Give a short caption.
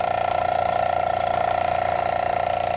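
Opened-up vintage hermetic reciprocating refrigeration compressor running on mains power with its shell cut away: a steady motor hum with a strong high tone over it and faint scattered ticks from the mechanism.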